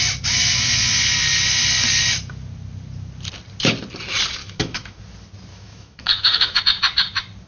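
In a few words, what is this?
robot motor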